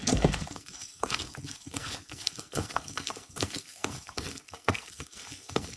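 A bare hand mixing and squeezing boiled chicken pieces and green chillies in a stainless steel bowl: a quiet, irregular run of wet squelches and small clicks.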